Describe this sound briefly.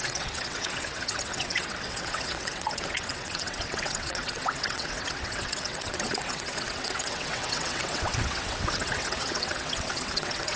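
Spring water falling in a thin stream into a pond: a steady splashing trickle with scattered small drips.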